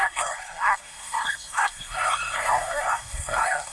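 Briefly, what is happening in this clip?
A pack of hare hounds giving tongue while working a hare's scent.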